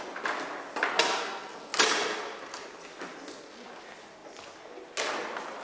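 Several sharp knocks and thuds, echoing in a large hall: four separate hits, the clearest about two seconds in and near the end.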